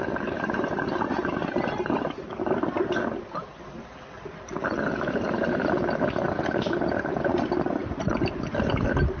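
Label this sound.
bong water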